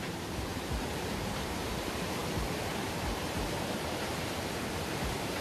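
Mountain stream pouring over boulders in a series of small cascades, a steady rush of water. The stream is running high after recent heavy rain.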